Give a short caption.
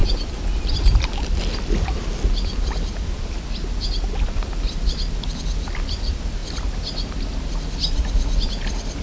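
Water lapping and splashing lightly against an inflatable float tube, with many small scattered ticks and drips over a steady low rumble.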